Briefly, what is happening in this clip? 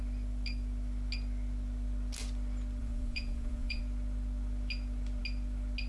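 Bosch Maxx 7 washing machine's control panel giving a short high beep at each button press, about twenty beeps at irregular intervals as the options, temperature and spin speed are set.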